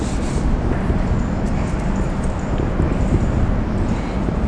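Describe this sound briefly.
Blackboard duster rubbing back and forth across a chalkboard, wiping it clean in a long, continuous scrubbing.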